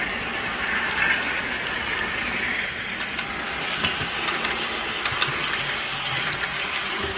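Model trains running on the layout's track: a steady whirr of wheels and motor that fades about three seconds in, then a run of light clicks from the wheels as a second train passes.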